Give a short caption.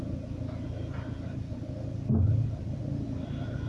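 A car heard from inside.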